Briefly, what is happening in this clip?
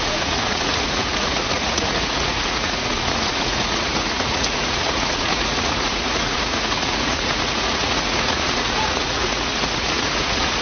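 Heavy rain falling steadily, an even, unbroken downpour with no let-up.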